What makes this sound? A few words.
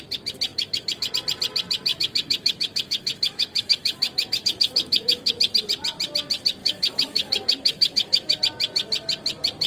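chirping animal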